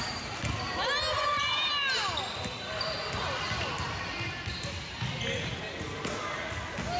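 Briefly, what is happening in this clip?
Basketball dribbling and bouncing on a hardwood gym floor during play, with squeaks and voices from players and spectators echoing in a large indoor gym.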